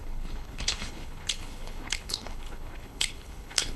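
Close-miked chewing of a mouthful of rice and fried chicken gizzard, with half a dozen sharp, wet mouth smacks at irregular intervals.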